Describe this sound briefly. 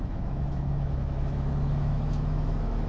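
Semi-truck's diesel engine running at low speed, heard from inside the cab.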